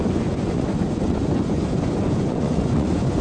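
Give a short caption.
Steady wind rush buffeting a bike-mounted camera's microphone as a Harley-Davidson Fat Boy Lo cruises at highway speed, with the motorcycle's engine and road noise mixed in underneath.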